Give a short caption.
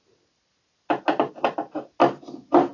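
Handling noises inside an opened CRT monitor: irregular clicks, taps and rattles as a screwdriver and clip lead are handled and connector plugs on the tube's neck are worked loose.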